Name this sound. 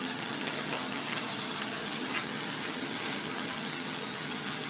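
background noise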